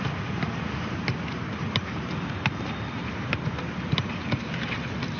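Football being juggled: short, sharp taps of the ball off foot and knee, roughly one every half-second to second, over a steady background hiss.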